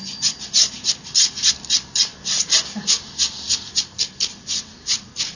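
Paintbrush scrubbing metallic copper paint onto the ridged page edges of a painted book-shaped box, in short scratchy strokes about three a second.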